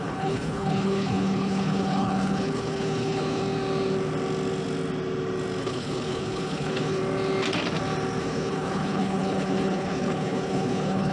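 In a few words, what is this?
excavator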